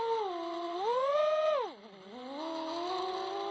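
FPV drone's electric motors and propellers whining, the pitch rising with throttle, then falling steeply with a dip in loudness about two seconds in, and climbing slowly again.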